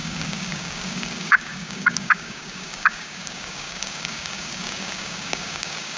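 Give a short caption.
Wild turkeys clucking: about a dozen short, sharp single notes, some in quick pairs or runs of three, spaced unevenly, over a faint steady low hum.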